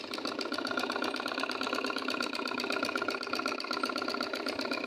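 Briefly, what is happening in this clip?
Domestic straight-stitch sewing machine running fast, its needle clattering in a rapid, steady rhythm as it stitches through cotton fabric.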